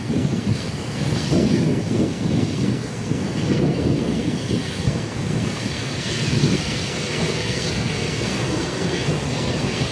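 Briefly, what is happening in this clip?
Union Pacific freight train rolling past with a steady low rumble that swells and fades unevenly.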